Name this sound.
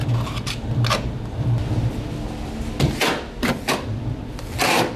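drill mixer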